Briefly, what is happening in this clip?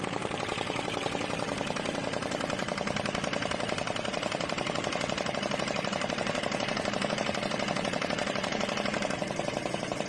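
Model Stirling engine tractor running on a stand, its flywheel and linkage giving a fast, even mechanical ticking.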